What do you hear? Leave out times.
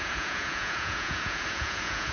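Electric pressure washer spraying a high-pressure water jet onto a tractor's bodywork and tyres.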